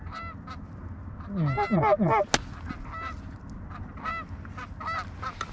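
Geese honking and clucking in short, repeated calls, with a louder, closer run of honks about one and a half seconds in and a single sharp click just after.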